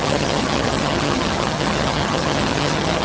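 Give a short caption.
Steady rush of a fast-flowing river, with a JCB backhoe loader's diesel engine running underneath, its low note changing pitch several times as it works.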